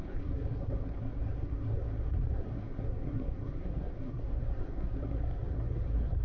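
A water pump pumping groundwater out of the house, running with a steady low hum.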